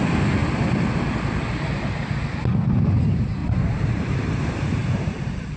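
Fireworks shells bursting over the sea: two sharp bangs about a second apart, about two and a half seconds in, over a steady low rush of surf.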